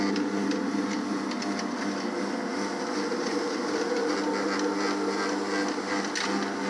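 Single-disc rotary floor machine running steadily, its motor hum with a bonnet pad spinning on carpet in low-moisture bonnet buffing. A brief sharp click about six and a half seconds in.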